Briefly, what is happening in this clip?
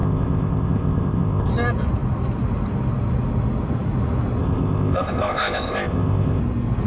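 Steady low hum of a car heard from inside the cabin, with a few brief clicks along the way.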